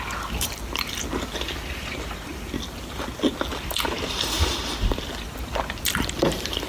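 Close-up chewing of a mouthful of sauced orange shrimp, with biting and crunching sounds and a few sharp clicks, the loudest about six seconds in.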